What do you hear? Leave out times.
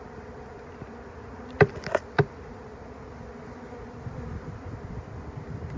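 A crowd of honeybees buzzing steadily around an open trap-out hive box.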